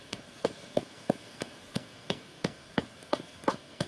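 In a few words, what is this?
mortar and pestle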